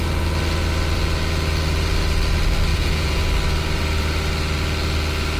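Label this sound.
bus engine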